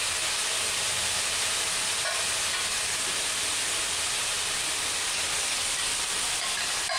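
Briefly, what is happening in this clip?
Hot oil sizzling steadily as food fries.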